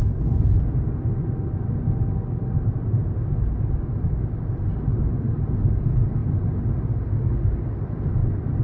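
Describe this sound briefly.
Road and engine noise heard inside a moving car's cabin at highway speed: a steady low rumble that swells and eases a little.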